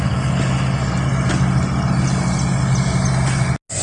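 A steady low hum of an engine or motor running at constant speed, which cuts out briefly near the end.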